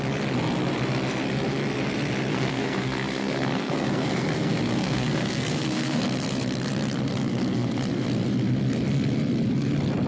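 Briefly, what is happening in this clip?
Several 250 cc kayak-class superkart engines racing together in a pack, their pitches rising and falling as the karts rev up and back off.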